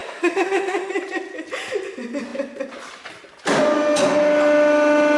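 A person chuckling, then about three and a half seconds in a hydraulic press's pump starts suddenly and runs with a steady whine as the ram descends.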